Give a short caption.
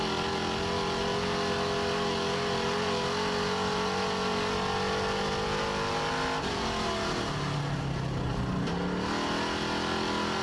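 Dirt-track race car engine heard from inside the cockpit, held at high revs down the straights.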